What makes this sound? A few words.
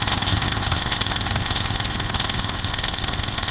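machine noise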